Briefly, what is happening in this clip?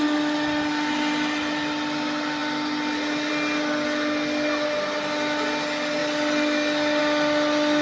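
Multi-head CNC router's spindle motors whining steadily at high speed while the bits cut grooves into a wooden door panel, with the noise of the cut.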